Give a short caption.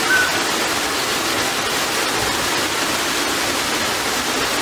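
Steady rushing noise like running water.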